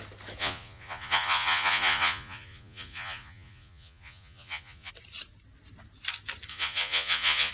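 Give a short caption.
Rapid metallic clicking and rattling from the old timing chain of a 1.3 HDI diesel engine being shaken by hand against its guides.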